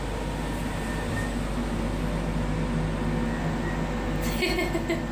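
Steady low hum of the air-conditioning in an enclosed observation-wheel gondola. A short burst of a voice comes about four and a half seconds in.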